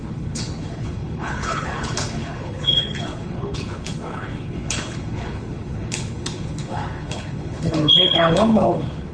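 Crab shells being cracked and picked apart by hand: a series of sharp snapping clicks at irregular intervals over a low steady room hum. About eight seconds in, a louder murmured voice, like a mouthful 'mm-hmm'.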